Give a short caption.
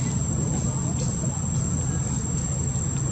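Insects singing in one steady, high-pitched tone over a low, steady rumble.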